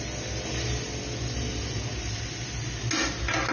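Bone-in aged steak sizzling on a hot electric smokeless grill, a steady hiss as it sears. Two sharp clicks near the end.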